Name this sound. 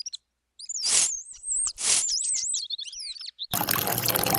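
water pouring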